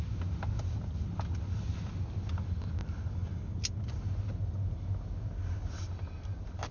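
Steady low road rumble inside a moving car, with a few sharp clicks from a plastic clamshell package being handled.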